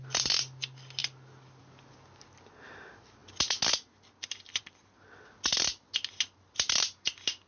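Small metal engine parts clinking and clattering irregularly as they are handled and set down on a workbench, in a few quick clusters of sharp clicks.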